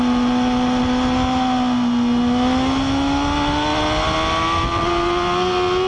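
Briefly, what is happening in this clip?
Suzuki GSX-R 1000 K8's inline-four engine ridden hard, heard from the rider's seat over wind rush. The engine note holds high, climbs, falls and climbs again through the corners.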